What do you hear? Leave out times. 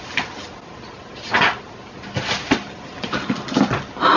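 Handling of a hardcover book: a series of short rustles and soft knocks as the last pages are turned and the book is closed.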